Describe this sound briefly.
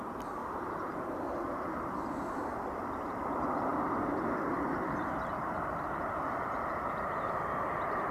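Airliner jet engine noise. First comes an Airbus A350-900 rolling out just after touchdown.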